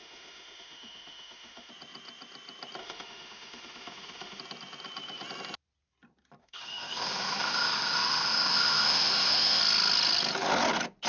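Cordless drill boring a hole through the Jeep TJ's steel rear body bracket for a backing plate. It runs as a steady whine for about six seconds, stops briefly, then runs louder and harsher for about four seconds as the bit bites, with one short final burst near the end.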